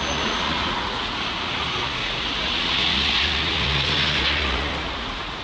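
Street traffic noise: a motor vehicle going past, its engine hum and tyre noise swelling in the middle and fading toward the end.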